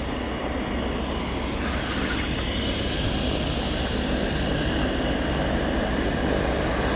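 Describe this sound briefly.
Aircraft flying low overhead.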